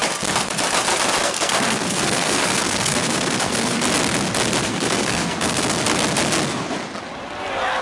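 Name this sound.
firecrackers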